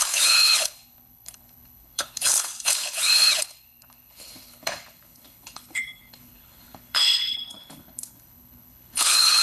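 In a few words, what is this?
power tool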